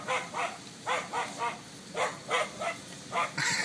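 Dogs barking repeatedly, in short bursts of two or three barks a second, with a louder burst near the end, heard from inside a car.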